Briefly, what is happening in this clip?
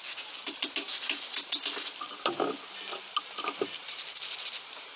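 Aerosol spray adhesive hissing as it is sprayed over thin metal blend-door plates.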